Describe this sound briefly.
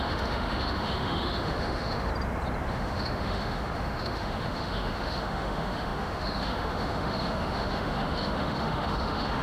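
Outdoor trackside ambience.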